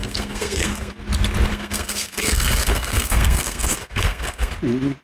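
Metal spoons scraping and clicking against bowls of boiled nurungji, with soft eating and handling noises. A short voiced murmur comes near the end.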